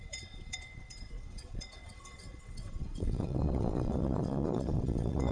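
Bells on a herd of water buffalo clinking and clanking irregularly as the animals move. About two and a half seconds in, a loud low rushing noise comes in under the bells.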